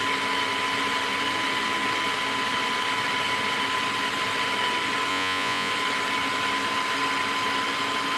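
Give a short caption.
Cuisinart food processor running on high, its blade chopping a coarse smoked herring and vegetable mix, with a steady motor whine.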